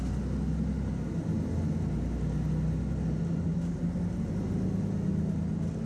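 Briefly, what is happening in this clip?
Cabin sound of a LiAZ-5292.22 city bus under way: the diesel engine and drivetrain run steadily with a low hum whose pitch rises and falls a little, and brief rattles from the body now and then.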